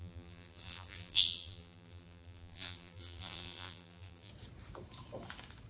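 Orange slime squeezed from a plastic piping bag into a bowl of slime: soft sticky squelches and plastic rustles, with one sharp crackle about a second in that is the loudest sound.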